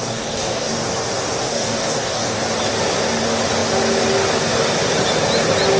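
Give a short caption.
EF63 electric locomotive rolling slowly along the track, with a steady electric hum and the rumble of its wheels on the rails, growing steadily louder as it approaches.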